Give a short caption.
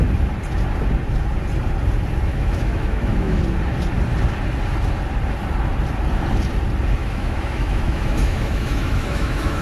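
Car driving on the road: a steady, low rumble of tyre and engine noise.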